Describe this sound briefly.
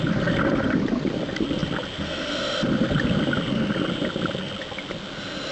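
Scuba diver breathing through a regulator underwater: a short hissing inhale.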